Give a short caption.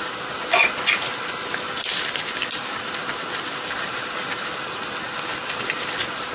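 Sharp, scattered clicks and taps of an opened metal fish tin knocking against a ceramic plate as it is tipped to turn out the saury in sauce.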